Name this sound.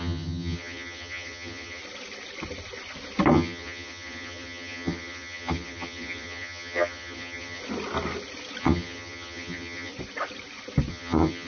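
water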